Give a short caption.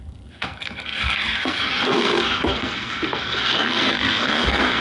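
Plastic toy police car being handled and moved along a carpet, its wheels and body making a steady scraping rustle with a few sharp clicks.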